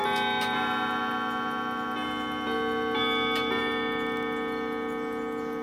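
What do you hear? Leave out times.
Chiming bracket clock playing its chime: a slow sequence of bell-like notes, each ringing on and overlapping the next, with the movement ticking underneath.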